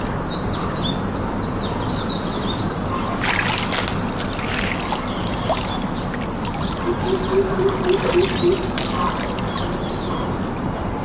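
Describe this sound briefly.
Small birds chirping repeatedly over a steady outdoor background with water trickling.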